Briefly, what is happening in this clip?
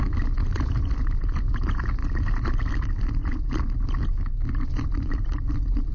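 Cab noise of a Chevrolet Colorado ZR2 pickup driving on a gravel road: a steady, loud low rumble of engine and tyres, with frequent small clicks and rattles from the rough surface.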